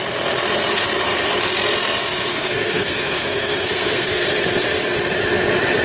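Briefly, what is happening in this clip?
A steel tractor clutch plate held by hand against an abrasive disc spun by a pillar drill, giving a steady rasping grind of metal on abrasive.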